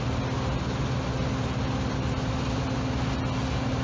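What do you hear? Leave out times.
Claas Lexion 750 combine harvester running steadily as it cuts a standing cereal crop, a loud, even hum with a constant low tone.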